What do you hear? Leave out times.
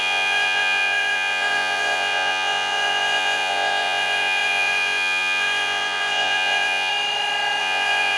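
Surface grinder running with a steady whine as its wheel grinds the point of a Royal three-bearing lathe live center back to 60 degrees, the center turned slowly by hand in a jig.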